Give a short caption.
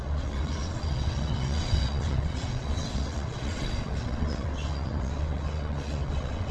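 Class 37 diesel locomotive approaching slowly, its English Electric V12 diesel engine giving a steady low rumble, with a high-pitched whine coming and going over it.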